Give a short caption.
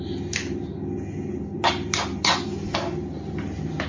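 A plastic baby spoon scraping and clicking against a plastic bowl as food is scooped up, in a handful of short sharp clicks over a steady low hum.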